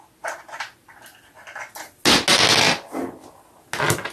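Plastic parts of a ring light's mount being handled and twisted: a few small clicks, then a loud crackling rattle for about half a second a little after two seconds in, and more clicks near the end.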